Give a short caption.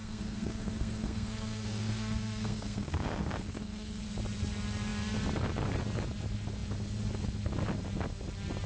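Radio-controlled model airplane's motor and propeller running at a steady pitch, with wind buffeting the onboard microphone in gusts.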